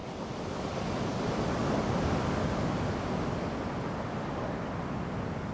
南田海岸親水公園, 達仁鄉南田二號橋 - Waves and Rolling stones
Waves, Rolling stones
Zoom H2n MS+XY
Taitung County, Taiwan